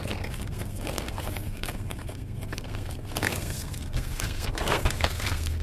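Newspaper pages rustling and crinkling as they are leafed through and turned, with louder rustles about three seconds in and again near the end.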